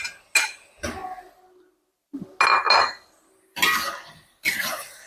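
Spatula clinking and scraping against a wok as chicken pieces are stirred into sauce: about seven separate strokes, the two loudest close together midway.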